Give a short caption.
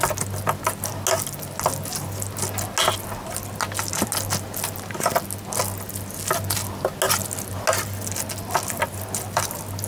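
Wooden fork and spoon stirring and tossing sticky sauce-coated instant noodles on a plate: wet squishing with irregular sharp clicks and taps as the utensils knock against the plate.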